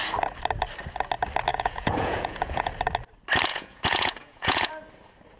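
Running footsteps and loose kit rattling, heard close on a body-worn camera, then about three seconds in three heavy breaths a little over half a second apart as the runner stops.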